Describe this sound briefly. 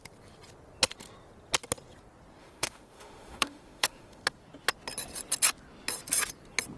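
A large knife striking and cutting into raw meat and bone on a hanging carcass.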